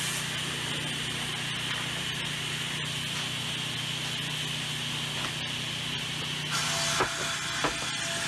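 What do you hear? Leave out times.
Sawmill resaw machine running steadily with a constant low hum as a thick timber plank is fed through and ripped lengthwise into two boards.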